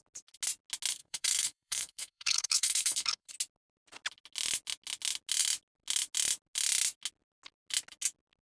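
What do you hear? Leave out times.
Irregular light clicks, taps and scrapes of small metal brake parts being handled and fitted by hand at a disc brake caliper, in short uneven spurts with brief pauses.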